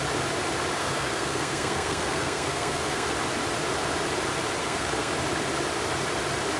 水上瀑布, 桃米里, Taiwan - waterfall
The sound of waterfall
Zoom H2n MS+XY +Spatial audio
Puli Township, 水上巷, 28 July 2016